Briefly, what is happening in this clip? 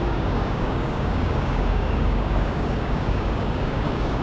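Steady low rumble of a car driving: engine and tyre noise, with no distinct events.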